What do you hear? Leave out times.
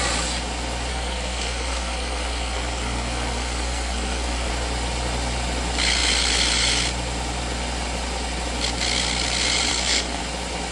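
Electric grinder running steadily, with a metal part pressed to the wheel in about six short grinding bursts of harsh hiss, the part being ground down to fit flush. One sharp click comes late on.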